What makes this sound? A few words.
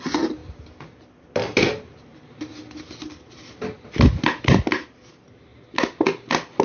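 bellow horn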